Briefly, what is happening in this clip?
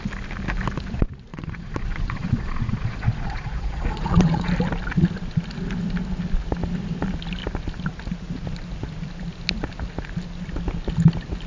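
Muffled underwater ambience picked up by a submerged camera: a low water rumble scattered with faint clicks and crackles.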